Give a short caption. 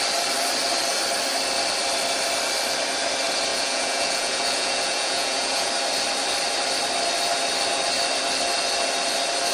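Doosan CNC lathe with its spindle running, the chuck turning a workpiece for a tool touch-off, giving a steady whir with several held tones that does not change.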